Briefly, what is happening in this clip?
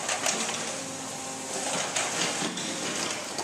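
Brokk 180 remote-controlled demolition robot working its grapple: a steady hydraulic hum runs throughout, while broken concrete chunks clatter, scrape and knock as they are grabbed and dropped into a steel bin.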